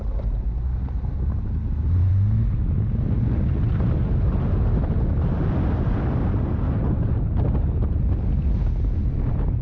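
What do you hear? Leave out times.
Wind buffeting the microphone of a camera mounted outside a 2003 Subaru Forester, over the low rumble of its flat-four engine and tyres on a snowy dirt track.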